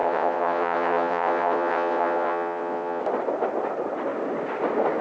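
Steam locomotive moving slowly, its exhaust beats over a steady hiss and rumble, with a short whistle note right at the start.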